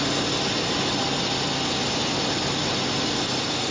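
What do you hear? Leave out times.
Mercedes-Benz engine with Bosch K-Jetronic (C.I.S.) fuel injection idling steadily, its fuel system pressure spot on.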